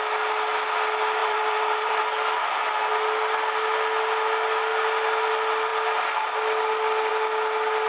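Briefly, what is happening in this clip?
Wood router in a router milling machine running at speed with a steady high whine, its bit cutting into a small wooden block. This is the final cut on the last side, meant to free the inner cube. The pitch dips briefly a few times.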